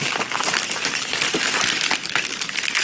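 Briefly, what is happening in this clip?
Plastic packaging crinkling and crackling in the hands, a dense run of small crackles as craft-supply packets are handled.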